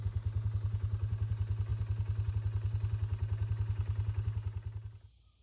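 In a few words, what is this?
ATV engine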